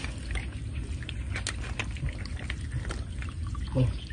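Hands splashing and scooping in a shallow muddy puddle, water dripping and trickling off them, with scattered small clicks of apple snail shells knocking together as they are gathered up.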